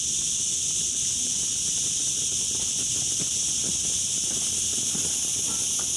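Steady high-pitched chorus of cicadas, with light footsteps on stone paving from about three seconds in.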